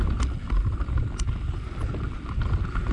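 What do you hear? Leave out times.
Mountain bike riding down a rough grassy trail: wind buffeting the microphone, tyres rumbling over the ground and the bike rattling, with sharp knocks over bumps.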